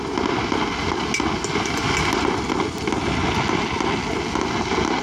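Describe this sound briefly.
Fireworks going off in a continuous rapid crackle, a dense stream of small cracks and pops with no break.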